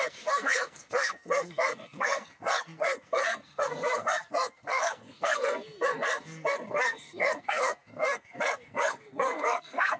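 A hunting dog barking at an animal in its burrow while digging at the hole: short barks in a continuous run, about three a second.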